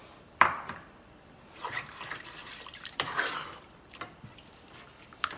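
Water being added to a pan of sausage gravy in a few short splashing pours, with a sharp clink about half a second in and a lighter one near the end.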